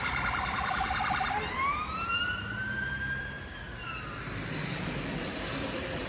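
Emergency vehicle siren on a city street: a fast pulsing warble for about the first second and a half, then a rising wail that holds and fades out about four seconds in, over the steady noise of traffic.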